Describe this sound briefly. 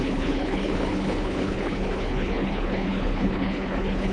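Copper wire granulator running empty, its electric motors and blower making a steady mechanical hum with a few low tones and no crushing impacts.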